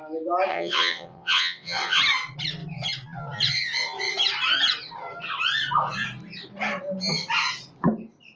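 An Alexandrine parakeet hen sitting on her eggs in a nest box gives a quick run of harsh, rasping growls and squawks. A single knock comes near the end.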